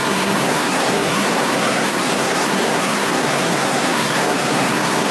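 A steady, even rush of falling water.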